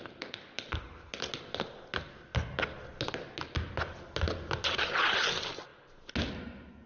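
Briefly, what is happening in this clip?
Tap shoes striking a hard floor in a quick, irregular tap-dance routine.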